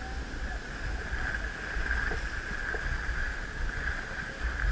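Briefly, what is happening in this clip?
Snowboard sliding over packed, grooved snow.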